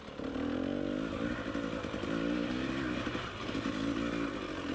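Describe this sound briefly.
Dirt bike engine running hard, its pitch rising and falling with the throttle.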